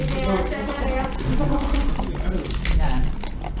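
Men's voices talking and laughing.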